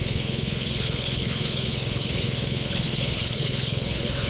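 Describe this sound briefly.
A water pump running steadily, a droning, rattling motor drawing pond water for the irrigation lines, with the hiss of sprinkler spray over it.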